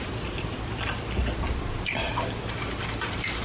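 Small plastic food containers being handled: a few faint, scattered clicks and light taps.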